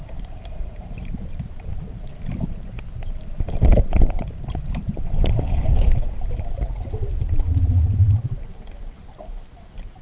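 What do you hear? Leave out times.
Underwater sound picked up through a camera housing as a diver swims: a low, rumbling water noise with scattered clicks and knocks.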